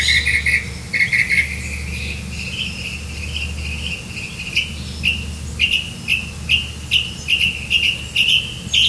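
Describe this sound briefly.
Small songbirds chirping.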